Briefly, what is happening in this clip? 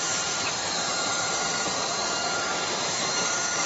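Handheld hot air gun blowing steadily, a faint even hiss with a slight whine, as it heats a self-adhesive bitumen membrane patch to activate the bitumen.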